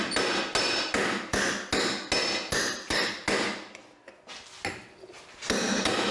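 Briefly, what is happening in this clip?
Hammer pounding a bent metal exhaust tube on the anvil of a bench vise.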